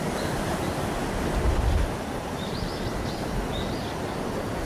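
Steady wash of sea surf, with a few faint high chirps over it.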